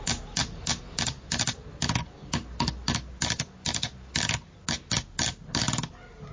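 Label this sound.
metal tapping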